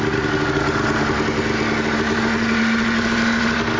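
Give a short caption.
Snowmobile engine running hard at nearly steady revs, with small dips and shifts in pitch, as the sled works through deep snow.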